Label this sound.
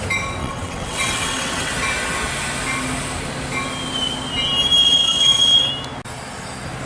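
train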